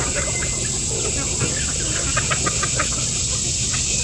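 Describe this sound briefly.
A large flock of chickens clucking and calling while they feed: many short overlapping calls.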